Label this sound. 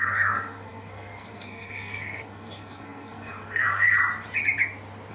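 bulbul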